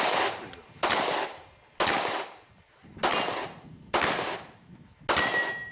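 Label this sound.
pistol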